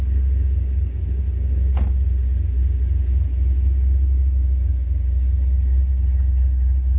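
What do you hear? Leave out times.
A 2005 Ford Mustang GT's 4.6-litre V8 idling: a steady, deep, low rumble.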